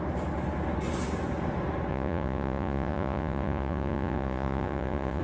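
Blanchard No. 20 vertical rotary surface grinder running under power: a steady mechanical drone with a constant low hum.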